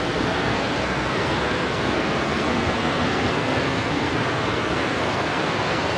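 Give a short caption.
Steady rushing noise.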